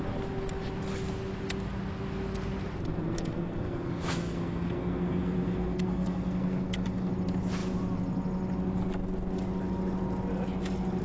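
Steady hum of a boat motor, growing stronger about five seconds in, with scattered light clicks and knocks on the boat.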